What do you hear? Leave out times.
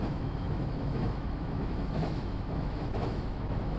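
JR East 701 series electric train heard from inside the car while running: a steady rumble of wheels and motors.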